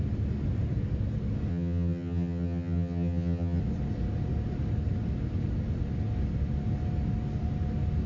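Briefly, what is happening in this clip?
Steady low rumble inside the cabin of a Boeing 787-8: its Rolls-Royce Trent 1000 engines and the airflow during the climb, with a few steady hums on top.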